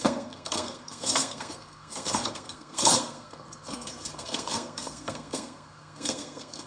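Irregular clinks and knocks of metal kitchen utensils and pots, about a dozen strikes, the loudest near the middle.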